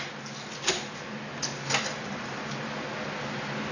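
A few sharp knocks and slaps in the first two seconds as a raw slab of pork ribs is lifted, turned and set down on a cutting board, over a steady low hum.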